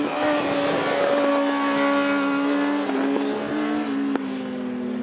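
600cc racing motorcycles' engines running at high revs as they pass on the circuit, their pitch stepping as gears change about two and a half and three and a half seconds in.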